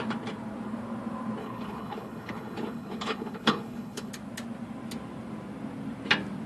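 Open-end wrench clinking against the nut and suspension arm as the bolt on the rear upper control arm is worked loose. A scattering of sharp metallic clicks and ticks, the loudest near three and a half seconds in and again about six seconds in, over a steady low hum.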